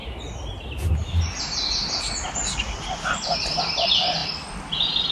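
Songbirds singing in woodland at dusk: quick, high trilled phrases repeated over faint background noise, with a run of short lower notes in the middle. A soft low thump about a second in.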